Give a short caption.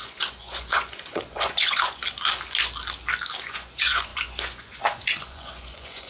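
Eating sounds: chewing and crunching of a deep-fried dumpling and kimchi, with sharp clicks of chopsticks on the dishes.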